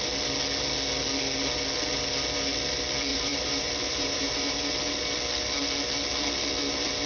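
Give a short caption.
Dental laboratory straight handpiece spinning a mounted abrasive stone against a gold three-unit bridge, grinding down high contact spots on the chewing surface. A steady motor whine wavers in loudness as the stone bears on the gold.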